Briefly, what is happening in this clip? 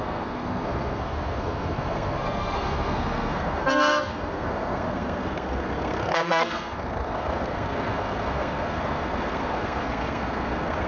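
Heavy trucks driving off, diesel engines running steadily. Short truck horn blasts cut through.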